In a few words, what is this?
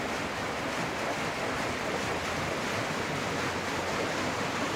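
flowing water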